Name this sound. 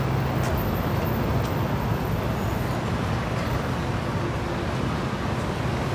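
traffic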